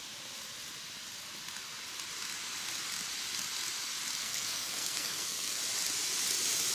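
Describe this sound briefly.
KATO N-gauge 185 series model train running on sectional track.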